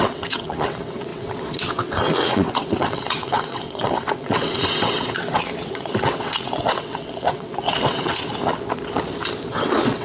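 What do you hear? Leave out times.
Close-miked eating sounds: chewing of rice, roasted laver and stir-fried webfoot octopus, with many short clicks and knocks of wooden chopsticks against bowls.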